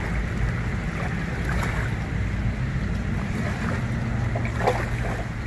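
A kayak paddle splashing and dipping in calm water, with a few short knocks and splashes and a steady low hum underneath.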